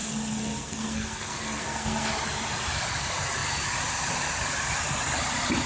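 Steady background noise with a faint hum that fades out in the first two seconds, and one small click near the end.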